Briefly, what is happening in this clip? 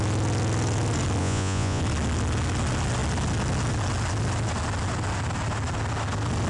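Harley-Davidson Sportster Seventy-Two's 1200 cc V-twin running loud through its pipes at riding speed, its note drifting up and down a little with the throttle. Heavy wind noise on the microphone runs under it.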